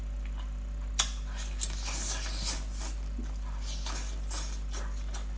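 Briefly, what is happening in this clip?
Close-up wet chewing and mouth clicks of someone eating spicy braised baby octopus, with scattered sharp clicks over a steady low hum.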